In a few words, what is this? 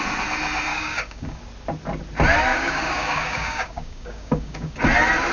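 cordless drill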